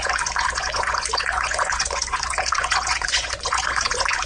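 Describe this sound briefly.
Thin stream of tap water from a kitchen faucet pouring into a stainless steel bowl of water in a sink, a steady splashing patter.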